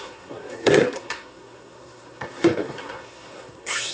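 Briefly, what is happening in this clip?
Mixing bowls being handled and set down on a kitchen counter: several separate knocks and clatters.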